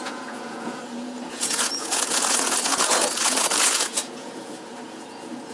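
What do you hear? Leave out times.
Hands handling a sketching pencil set: irregular rustling and crinkling with scattered sharp clicks and taps as the cutter knife, pencils and pencil tin are picked up and moved.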